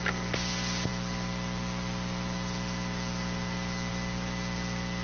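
Steady electrical mains hum with a hiss of static, broken by two sharp clicks a little under a second and about a second in.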